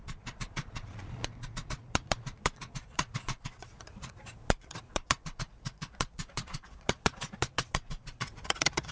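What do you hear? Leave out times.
Hammer striking brass sheet by hand.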